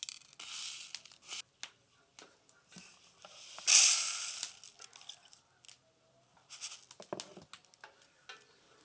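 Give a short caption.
Dried yellow split peas being picked over by hand in a plastic bowl, with scattered small clicks and rattles.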